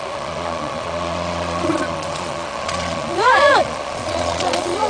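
Off-road trial jeep's engine running steadily under load as it crawls up a steep dirt slope. A man shouts loudly about halfway through, and fainter voices follow.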